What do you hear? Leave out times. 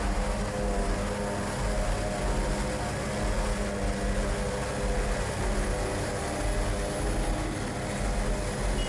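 New Holland FR500 self-propelled forage harvester running at work, picking up and chopping grass for silage: a steady, loud mechanical drone of engine and chopping machinery.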